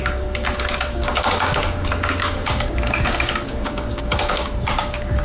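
Typing on a Logitech MX Keys Mechanical keyboard with tactile quiet switches: a continuous, irregular run of key clicks.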